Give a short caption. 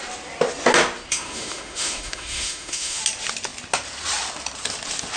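Rustling and scraping as a cardboard TV box and its plastic wrapping are handled.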